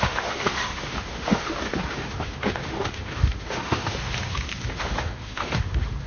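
Pool water splashing and slapping as a child swims with arm strokes, in irregular splashes. It is loudest at first, right after her jump in, then settles a little.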